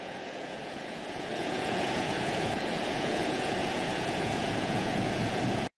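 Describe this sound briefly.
Stadium crowd noise.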